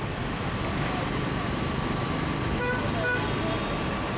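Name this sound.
engine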